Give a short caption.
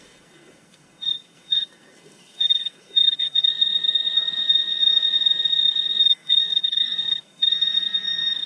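Handheld metal-detecting pinpointer sounding over a buried metal target as its tip is pushed into the soil. It gives a few short high beeps.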